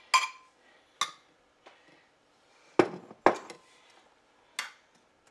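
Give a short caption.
A metal spoon clinking and scraping against a glass measuring bowl as diced apples are scraped out of it.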